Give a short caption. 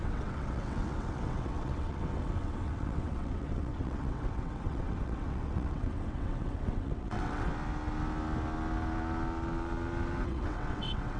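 Wind and road noise rushing over the microphone of a Yamaha sport motorcycle riding at speed, with the engine's steady note underneath. The engine note rises a little.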